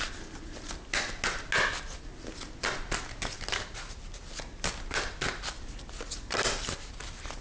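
A deck of tarot cards being shuffled by hand, overhand: a run of irregular soft card slaps and rustles, several a second, with a few louder slaps.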